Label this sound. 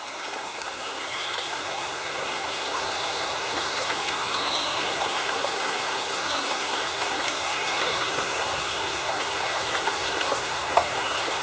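stream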